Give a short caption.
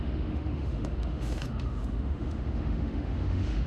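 Steady low outdoor background rumble, with a few faint clicks.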